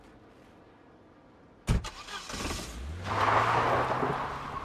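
A car door slams shut about two seconds in. The car's engine then starts with a rising hum and revs, with a loud rush of noise over a steady low engine note.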